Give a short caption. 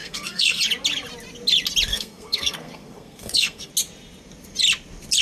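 Aviary birds, budgerigars among them, chirping and squawking in many short, high calls that overlap. A few low, muffled thumps come in between.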